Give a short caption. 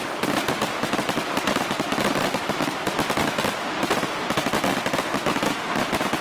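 Aerial fireworks in a dense, unbroken barrage: shell bursts and crackling reports following one another so fast that they run together, steady in loudness with no pause.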